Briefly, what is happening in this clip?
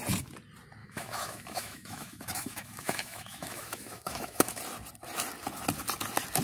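Cardboard and paper packaging being handled and torn open by hand: irregular rustling, tearing and crinkling with scattered clicks and knocks.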